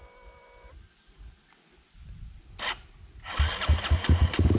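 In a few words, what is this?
motorcycle engine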